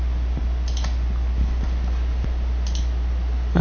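A few faint computer mouse clicks, about a second in and again near three seconds, over a steady low electrical hum.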